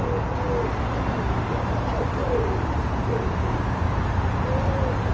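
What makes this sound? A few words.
pigeon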